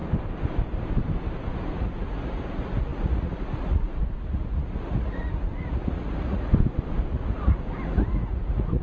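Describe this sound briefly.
Steady wash of ocean surf with wind buffeting the microphone, and a few short voice sounds now and then.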